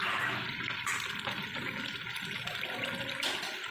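Masala gravy simmering and sizzling in a steel kadai, a soft bubbling hiss with a louder swish just after the start and a few short clicks.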